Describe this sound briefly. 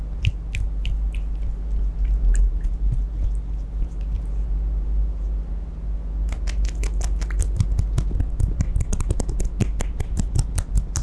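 Hands massaging a wet face.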